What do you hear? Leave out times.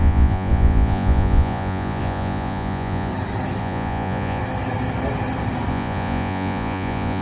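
Diesel engine of a Volvo motor grader running steadily under load as it grades mud.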